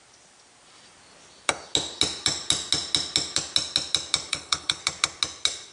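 A small hammer tapping a steel dowel pin into its hole in a part held in a bench vise: a fast, even run of light metallic taps, about five or six a second for some four seconds, each with a bright ring.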